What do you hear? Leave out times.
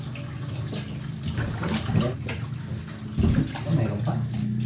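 Kitchen tap running into a stainless steel sink and a pot as raw chicken pieces are rinsed by hand, water splashing over the meat, with scattered short knocks against the pot.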